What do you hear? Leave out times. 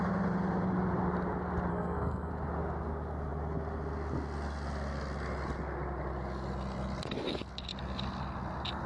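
Road traffic going by.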